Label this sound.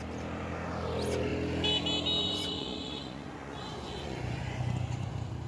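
vehicle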